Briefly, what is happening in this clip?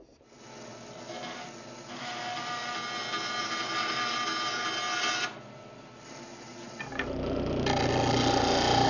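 Shop-made disc sander running.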